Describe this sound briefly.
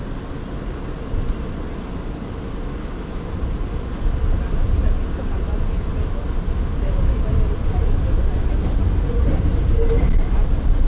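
Ride noise inside an R179 subway car in motion.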